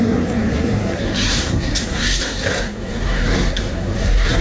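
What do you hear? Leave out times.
Scrap-yard crane with a lifting magnet at work.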